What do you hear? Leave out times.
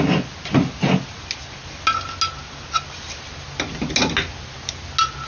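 Small metal clinks, taps and scrapes as a screwdriver turns a brass main jet into the float bowl of a Rochester Monojet one-barrel carburetor, with the casting handled on a sheet-metal workbench.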